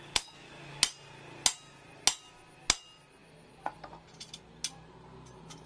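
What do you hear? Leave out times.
Hammer striking a steel punch driven into hot plough-disc steel, punching the eye of a forged axe head.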